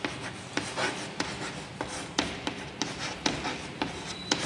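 Chalk writing on a chalkboard: a quick, irregular run of taps and short scratchy strokes as a word is written.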